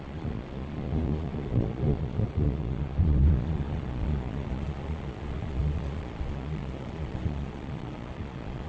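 Thunder rumbling over steady heavy rain, swelling to its loudest about three seconds in, then dying away into the rain's hiss.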